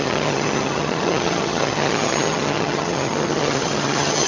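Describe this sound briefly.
New York City subway 6 train of R142A cars running through the station without stopping and away into the tunnel. Its wheels squeal in high thin tones that come and go over a continuous rumble of wheels on rail along the curving track.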